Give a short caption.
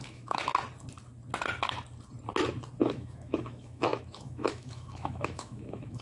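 Close-up crunching bites and chewing of hard, brittle white sticks.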